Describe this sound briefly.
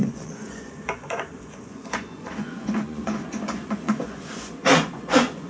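Small clicks and taps of a screwdriver, screws and hardware being handled against a toilet flange on the floor, irregular.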